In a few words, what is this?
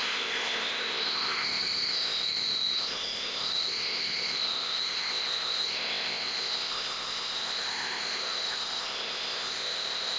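quadcopter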